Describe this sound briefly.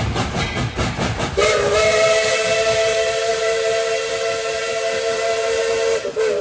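Tweetsie Railroad's narrow-gauge steam locomotive No. 12 working toward the listener, its exhaust chuffing in a quick, even beat.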